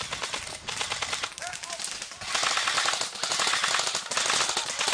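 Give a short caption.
Airsoft electric guns firing full-auto as rapid strings of clicks.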